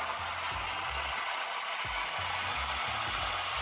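Bosch AutoCook Pro multicooker venting steam through its pressure-release valve: a loud, steady hiss as the pressure is let out at the end of pressure cooking.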